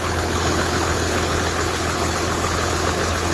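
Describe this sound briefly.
Cummins inline-six diesel engine, a takeout engine on its first test run, idling steadily.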